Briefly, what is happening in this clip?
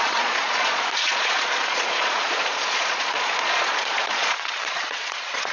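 Rain falling on the leaves of a forest, a steady pattering hiss with many scattered single drips.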